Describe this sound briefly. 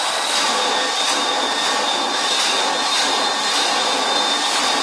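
Powr-Flite portable carpet extractor running hard as its stair wand is drawn over carpet: a steady high vacuum-motor whine over a rushing hiss that surges in a regular rhythm.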